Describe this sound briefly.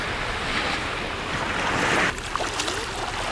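Steady outdoor wash of wind and small waves on a beach.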